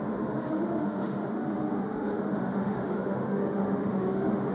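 A steady mechanical hum that holds one low pitch throughout, with a few faint ticks.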